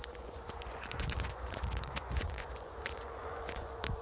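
A metal chain dog leash clinking and rattling in irregular light clicks as a large dog pulls on it, over a low rumble and a faint steady tone.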